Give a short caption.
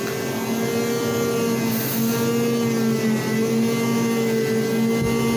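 Self-serve cappuccino machine running as it dispenses into a cup.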